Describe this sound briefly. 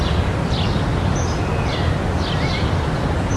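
Outdoor street ambience: a steady low background rumble with many small birds chirping in short high calls throughout.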